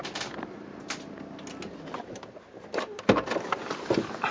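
Scattered clicks and knocks inside a parked car's cabin, growing busier over the last second and a half, with the loudest knock about three seconds in.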